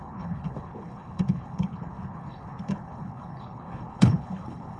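Scattered knocks and clicks of hands and a tool working on the underside of a Dodge Charger's trunk lid, with one sharp, loud knock about three-quarters of the way in.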